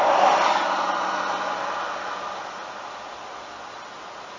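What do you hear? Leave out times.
Steady road and tyre noise of a car driving along a highway behind a truck, heard from inside.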